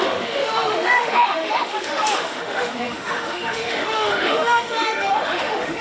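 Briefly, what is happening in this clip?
Several people's voices talking and calling out over one another with no clear words.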